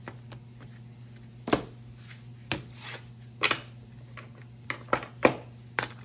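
A deck of tarot cards being shuffled by hand and knocked against a wooden tabletop: a string of sharp, short card slaps and taps, about six of them, the loudest near the end, over a low steady hum.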